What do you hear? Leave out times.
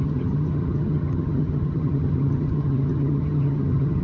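Jet airliner cabin noise at a window seat over the wing in flight: a steady low rumble of engines and rushing air, even in level throughout, with a few faint ticks.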